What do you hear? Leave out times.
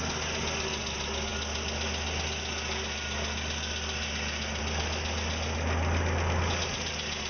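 Belt-driven circular sawmill cutting a log. The big blade runs through the wood as the carriage feeds the log, over the steady drone of the machinery driving the mill.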